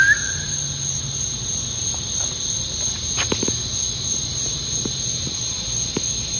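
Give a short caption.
A steady, high-pitched chorus of insects droning without a break.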